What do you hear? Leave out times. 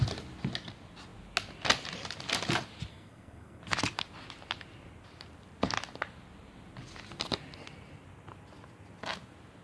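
Clear plastic packaging crinkling and rustling in irregular bursts, with sharp crackles scattered throughout, as hands unpack a felt craft kit.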